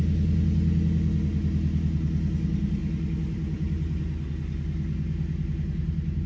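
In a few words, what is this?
car engine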